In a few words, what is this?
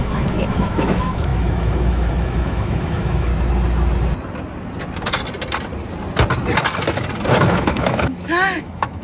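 vending machine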